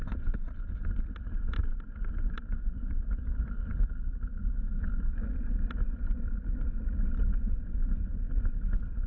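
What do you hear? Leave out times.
A bicycle's tyres rolling over a dirt trail, with wind rumbling on a GoPro Hero's microphone and many small clicks and rattles from the bike and camera mount over bumps.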